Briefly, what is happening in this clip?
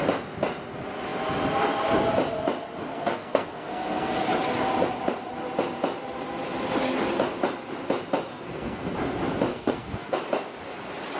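Kintetsu electric trains at a station platform.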